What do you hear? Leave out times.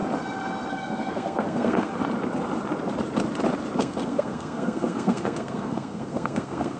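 Mountain bike rolling fast down a forest singletrack covered in dry leaves: a steady rush of tyre noise through leaves and dirt, with frequent clicks and knocks from the bike over bumps.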